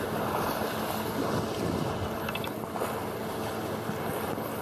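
Wind buffeting the microphone over sea waves washing against the concrete tetrapods of a breakwater. A few small clicks come about halfway through, and a single sharp tap near the end.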